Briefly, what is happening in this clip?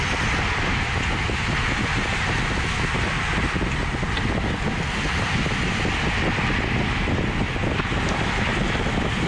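Steady wind noise rushing over the microphone of a bike-mounted action camera moving at about 28 mph.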